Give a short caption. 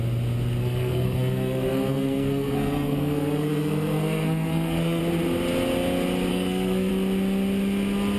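Porsche 924R race car's engine pulling hard, heard from inside its cabin.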